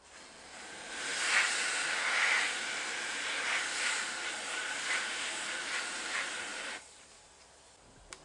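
Aerosol freeze spray hissing from its straw nozzle into a stainless steel bowl of Orbeez: one continuous spray of about six seconds with slight surges, cutting off sharply near the end.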